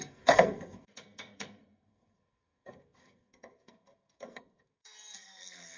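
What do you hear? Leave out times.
Clanks and knocks of metal parts and hand tools being handled.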